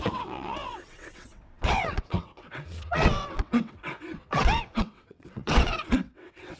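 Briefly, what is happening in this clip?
Short vocal cries and squeals with sliding pitch, broken up by several sharp knocks and thuds.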